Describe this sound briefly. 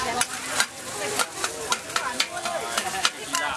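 Metal spatula clacking and scraping on a flat steel griddle in quick, irregular strokes, with food sizzling underneath. Voices chatter throughout.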